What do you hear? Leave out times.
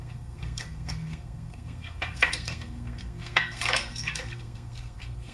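Light metallic clinks and taps of small engine parts and a bolt handled at the camshaft sprocket.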